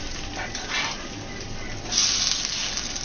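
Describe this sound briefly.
Eggplant fritters sizzling in a dry nonstick frying pan, with no oil, as they are turned over with a plastic spatula. There is a brief scrape.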